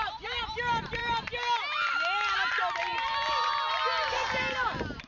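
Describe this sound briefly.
Many women's voices shouting at once, overlapping high-pitched yells and calls.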